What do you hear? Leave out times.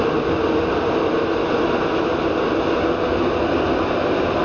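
Rubber-tyred Santiago Metro NS-2004 train running at speed through a tunnel, heard from inside the driver's cab. It makes a steady rumble with a constant drone from the running gear and motors.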